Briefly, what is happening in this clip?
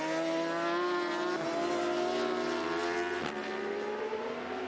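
Racing superbike engine at high revs, loud and close, its pitch climbing slowly as it accelerates.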